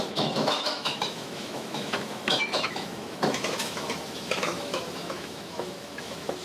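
Kitchen clatter: plates, bowls and cutlery clinking and knocking against trays and steel counters in repeated short strikes. Behind it a cook stirs in a wok at the stove.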